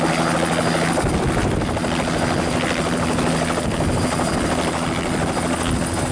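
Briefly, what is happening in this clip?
Bell 206-type turbine helicopter hovering down and touching down on a landing pad, with a steady rotor chop and a loud turbine whine.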